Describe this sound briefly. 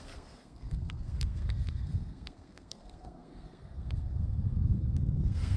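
Wind buffeting the microphone.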